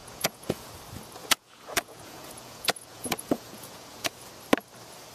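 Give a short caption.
Sharp slaps of hands closing on a plastic flying disc.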